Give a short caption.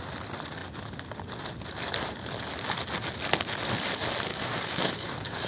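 Dry fallen birch leaves and forest litter rustling and crackling as a hand digs around a porcini mushroom and works it out of the ground.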